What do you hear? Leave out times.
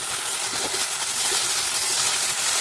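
Grated carrot sizzling in a nonstick frying pan while being stirred with a wooden spatula.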